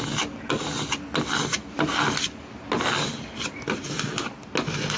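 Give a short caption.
A handheld squeegee scraping across the paper application tape of a vinyl decal on a wet car window, pushing the soapy water out from under the decal.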